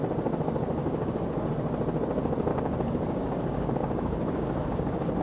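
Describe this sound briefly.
Robinson R44 helicopter's rotor and six-cylinder Lycoming piston engine running steadily, heard inside the cabin, as the helicopter slows and descends to land on a helipad.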